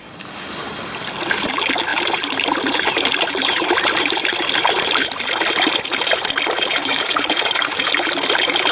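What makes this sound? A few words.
running water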